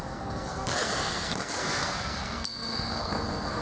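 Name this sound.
volleyball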